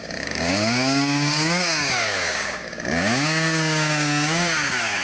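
Gas chainsaw cutting through a birch log: the two-stroke engine is throttled up and held at a steady high pitch under load through two cuts, dropping back to a lower idle briefly between them and again near the end.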